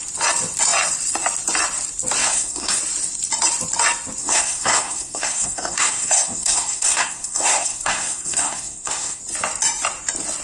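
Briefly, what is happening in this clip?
Slotted metal spatula stirring and scraping basmati rice as it roasts in ghee in a coated frying pan.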